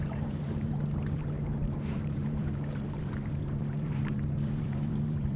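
Sailboat's inboard diesel engine running steadily while the boat motors slowly, a constant low drone.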